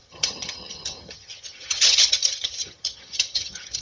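Sleeping pug snoring and snuffling: a rough, rattling snore about a second long just after the start, then wet, clicky snuffling breaths through its flat nose.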